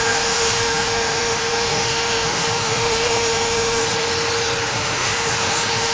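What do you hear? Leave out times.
Mil Mi-24 helicopter's twin turboshaft engines and rotor running on the ground: a loud, steady rush with a constant whine.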